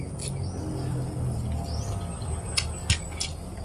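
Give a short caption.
Soft eating sounds of rice noodles (bihon) being eaten by hand: scattered mouth clicks and smacks over a low steady hum.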